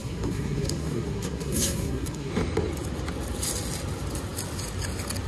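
Painter's tape being peeled slowly off filled holes in a fiberglass boat deck: faint crinkling and rustling, with a small sharp click about two and a half seconds in.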